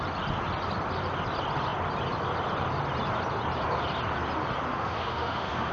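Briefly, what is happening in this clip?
Steady outdoor background noise, an even haze with no distinct events.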